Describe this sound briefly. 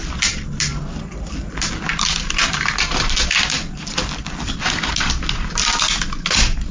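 Paper packaging of a takeaway food box crinkling and tearing as it is pulled open, a run of rustles and sharp crackles.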